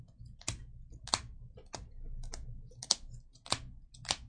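Rigid plastic toploader card holders clicking against each other as a stack of trading cards is flipped through one at a time. There are about eight sharp clicks at an even pace, a little under two a second.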